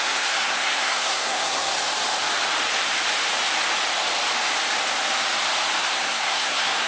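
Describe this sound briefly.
Hanta Systems automatic carpet washing machine at work: water jets spraying onto a rug under rotating scrub brushes, a steady rushing hiss with a faint steady hum from the machine.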